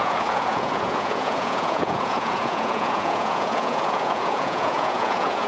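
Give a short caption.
Miniature railway train running along its track: a steady clatter of wheels on rail with occasional sharp clicks.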